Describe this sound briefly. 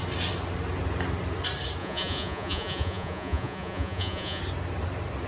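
Metal spatula and steel bowl scraping fried rice across an iron wok in about six short, sharp scrapes, over a steady low hum.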